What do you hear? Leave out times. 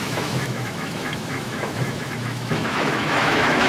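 Egg batter sizzling in hot, oiled rectangular tamagoyaki pans over gas burners, a continuous rain-like hiss over a low steady hum.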